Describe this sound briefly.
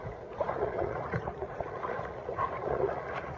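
Water sloshing and splashing against the bow of a sea kayak moving through choppy water, rising and falling in uneven surges with many small splashy clicks.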